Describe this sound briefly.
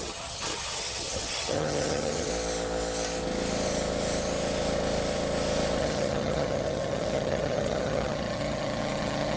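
Airbrush spraying paint with a steady hiss.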